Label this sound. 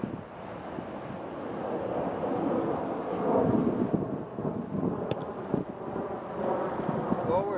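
soccer ball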